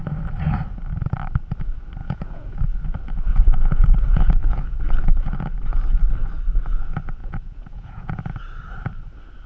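Snowboard sliding and carving over packed, groomed snow, its edge scraping and chattering, with wind rumbling on the camera microphone as speed builds; the wind rumble is loudest through the middle stretch.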